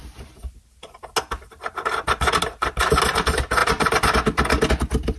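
Sink sprayer's mounting nut being threaded on and tightened from under the sink by hand: a quick, dense run of scratching and clicking that builds up about halfway through.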